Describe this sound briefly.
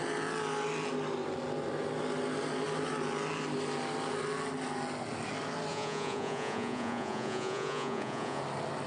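Traditional non-winged sprint cars racing at speed, several engines running hard at once. The engine pitch repeatedly sags and climbs as the cars lift for the turns and power down the straights.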